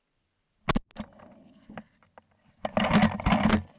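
Shotgun blasts: a single loud shot about a second in, then a quick cluster of several loud shots near the end as two hunters fire at passing ducks at the same time.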